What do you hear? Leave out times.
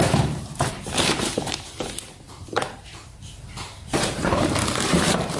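Rigid clear plastic storage containers clacking and knocking against each other as they are handled.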